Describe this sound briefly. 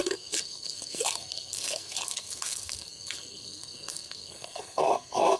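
Insects trilling steadily with a few scattered sharp knocks.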